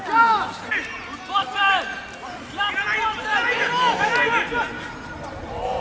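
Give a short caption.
Players shouting and calling to each other across a football pitch, in loud, high-pitched bursts.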